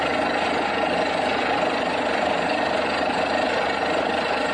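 Borewell drilling rig at work: its engine and air-driven drill hammer running loud and steady as water and muddy cuttings are blown up out of the borehole. The noise cuts in suddenly right at the start.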